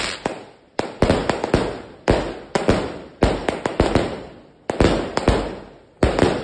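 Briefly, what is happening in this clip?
A 138-shot consumer firework cake firing: a fast, continuous volley of launches and bursts popping in quick succession.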